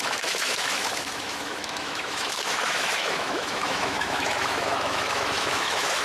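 Water splashing and sloshing beside a small boat as a hooked salmon thrashes at the surface and is scooped into a landing net, with a few louder splashes, the loudest near the end.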